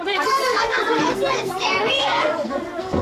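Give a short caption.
Several people talking over one another, with high children's voices among the adults.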